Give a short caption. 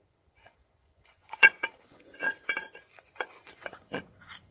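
Scattered light metallic clinks and taps, each with a brief ring, as an old rubber slide-pin boot is worked out of a 2010 Toyota 4Runner's rear caliper bracket.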